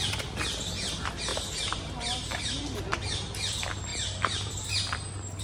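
Birds calling in the trees: a rapid series of high, falling notes, a few each second, with short sharp taps among them.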